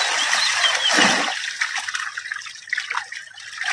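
Water splashing and trickling as a crowd of netted rup chanda (pacu) thrash at the surface and a bamboo basket is scooped through them. The loudest splash comes about a second in, followed by quieter drips and small splashes.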